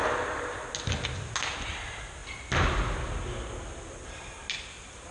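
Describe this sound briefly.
A football being kicked and striking the boards and netting on an indoor five-a-side pitch: a handful of hard thuds.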